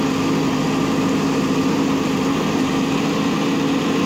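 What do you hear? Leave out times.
JCB 3DX backhoe loader's diesel engine running steadily while the backhoe arm digs.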